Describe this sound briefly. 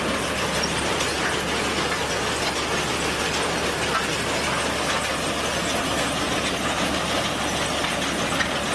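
New Holland Rollbelt 560 round baler running empty off a tractor's PTO, a steady mechanical clatter of its rolls, belts and chains over the tractor's engine.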